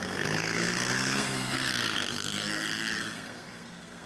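A vehicle engine passing close by in traffic. It is loud for about three seconds, its pitch rising and then falling as it goes past, then fades.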